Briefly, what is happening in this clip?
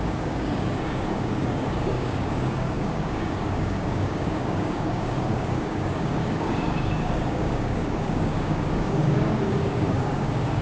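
Steady background noise, an even hiss with no clear tone or rhythm.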